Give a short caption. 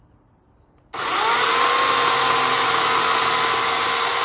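Sun Joe corded electric chainsaw cutting into a tree trunk in two long runs with a steady whine.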